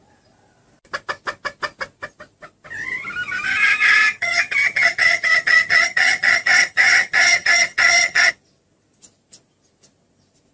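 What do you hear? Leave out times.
Female red junglefowl calling.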